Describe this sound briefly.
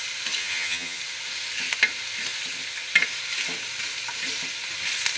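Pork belly pieces frying in a pan, a steady sizzle, with tongs clicking and scraping against the metal as the meat is turned.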